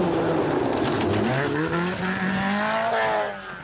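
Ford Escort Mk2 rally car engine revving hard at full throttle on loose gravel, over the rush of tyres and gravel. The pitch drops at a gearshift about a second in and then climbs steadily, and the engine sound cuts off sharply near the end.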